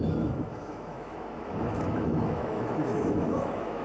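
Indistinct, muffled voices in a hall, with a short spoken 'thank you' at the start.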